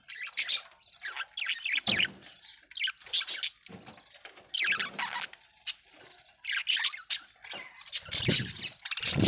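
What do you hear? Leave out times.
A flock of budgerigars chattering and chirping almost without a break, many quick warbling calls overlapping.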